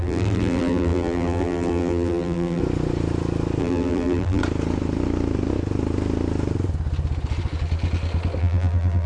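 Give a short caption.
Yamaha Raptor 700's single-cylinder four-stroke engine running under throttle, with the quad rattling over rocks.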